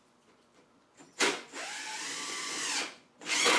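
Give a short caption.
Cordless drill driving screws through plywood into a log, in two runs.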